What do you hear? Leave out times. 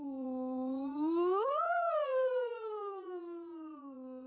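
A woman singing one unbroken "ooh".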